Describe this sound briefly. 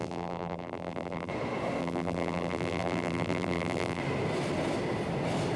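Long container freight train running past on elevated track, a steady rumble with the wheels clattering over the rail joints.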